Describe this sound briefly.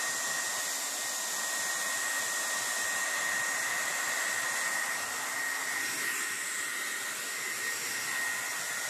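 Hair dryer running steadily.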